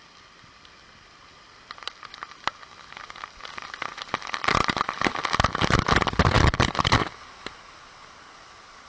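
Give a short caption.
Waterfall rushing with a steady hiss that slowly grows.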